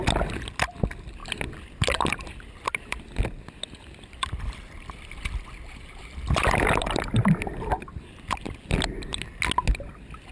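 Water sloshing and splashing against a camera held at the surface in shallow surf, with gurgling as it dips under and back out, and many sharp knocks. The loudest splashes come at the start and about six seconds in.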